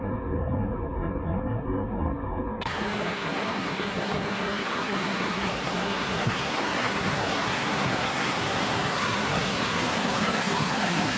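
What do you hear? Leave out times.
Steady rushing of a small forest creek tumbling over rocks.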